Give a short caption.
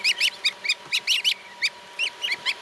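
Newly hatched goslings peeping.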